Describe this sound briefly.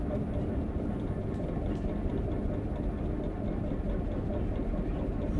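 Ceiling fan running with a steady, rattling mechanical rumble.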